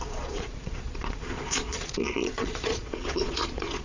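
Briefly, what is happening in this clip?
Close-miked biting and chewing of a chocolate ice cream bar with a crunchy coating: a dense, irregular run of crunches and small wet mouth clicks.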